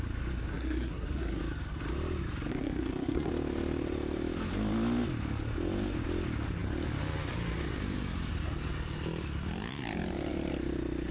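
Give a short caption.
KTM SX-F four-stroke motocross bike engine revving hard and easing off again and again as it is ridden around the track.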